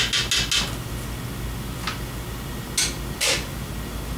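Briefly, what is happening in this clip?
Sharp clinks and knocks of dishes or utensils being handled.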